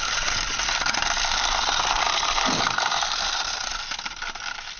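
A metal car stereo head unit dragged on a string along a concrete sidewalk, its case scraping and rattling steadily over the pavement.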